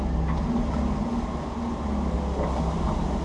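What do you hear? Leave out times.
Komatsu PC160 excavator's diesel engine and hydraulics working under load, heard from inside the cab. The steady engine note runs under tones that shift in pitch as the boom and bucket move.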